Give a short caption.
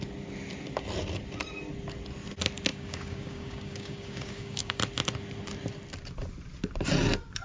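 Utility knife blade scoring through cured fibreglass along the edge of masking tape, a run of short scrapes and clicks.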